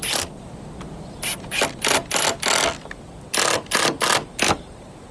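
Cordless drill driving screws through a steel gate hinge into timber, in about ten short bursts of the motor, bunched into two quick runs.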